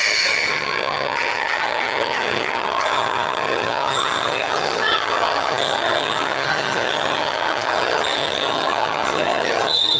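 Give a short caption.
Basketball game in a gym: a crowd of voices talking and shouting, echoing in the hall, with a basketball bouncing on the hardwood court.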